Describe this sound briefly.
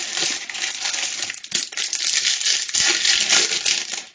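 Foil wrapper of a Match Attax trading-card pack crinkling as it is handled and opened.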